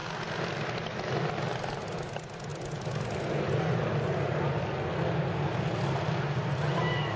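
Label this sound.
motorcycle engine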